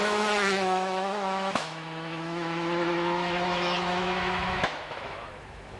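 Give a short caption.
Rally cars passing at full throttle on a tarmac special stage, engine pitch climbing and dropping as they change gear.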